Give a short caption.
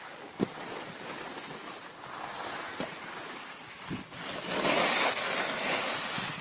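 Snowboards sliding and scraping over packed snow, with wind rushing over the microphone.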